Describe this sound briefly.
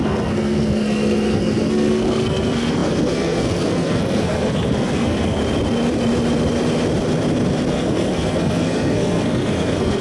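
Triumph Sprint ST 1050's three-cylinder engine running at road speed under a heavy, steady rush of wind and road noise.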